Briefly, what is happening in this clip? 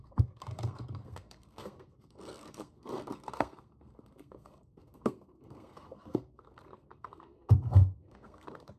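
Paperboard dessert sleeves being torn open and pulled off plastic cups, with paper crinkling, rustling and scraping in irregular spurts. A few dull thumps stand out as the loudest sounds.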